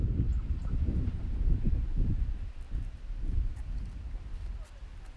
Wawrzyniaka, Gorzów Wielkopolski, Polska - SU42 train passing by
SU42 train after modernization passing by old railway station. The recording comes from a sound walk around the Zawarcie district. Sound captured with ZOOM H1.